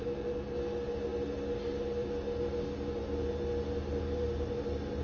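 Steady machine hum holding several tones, with a low rumble that grows louder near the end.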